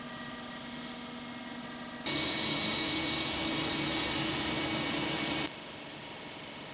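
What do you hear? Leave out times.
CNC router spindle running with a steady whine while milling an aluminum plate.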